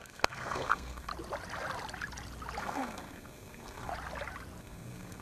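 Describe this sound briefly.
Wading through shallow seawater: a steady wash of water sloshing around the legs.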